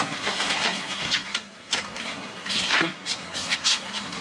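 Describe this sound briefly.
Boat engine running with a steady low drone, water rushing along the hull, and frequent sharp knocks and bangs on the deck.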